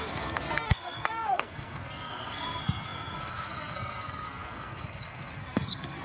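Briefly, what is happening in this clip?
Indoor volleyball play in a large reverberant hall: many short sneaker squeaks on the court, volleyballs being struck and bouncing, and a constant hubbub of player and spectator voices.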